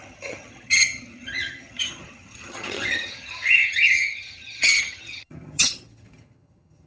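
Green-cheeked conures calling: a run of short chirps and squawks over about six seconds, ending with one sharp call, after which the calling stops.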